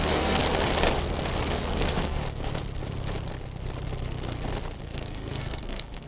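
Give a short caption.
Motorcycle engine running at a steady cruise, with wind rush and crackling buffeting on the microphone over rough concrete.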